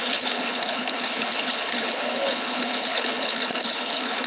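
Small clicks and light taps from parts and tools being handled on a workbench, a few sharper ticks in the first half second, over a steady hiss.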